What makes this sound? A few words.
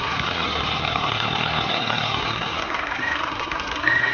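tractor engine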